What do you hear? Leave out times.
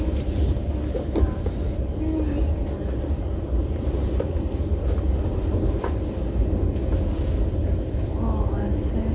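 Steady low rumble of a regional train running along the track, heard inside the carriage, with a few faint clicks.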